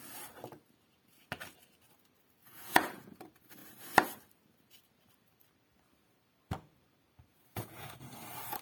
Sound effects > Objects / House appliances
Chopping an apple into wedges on a chopping board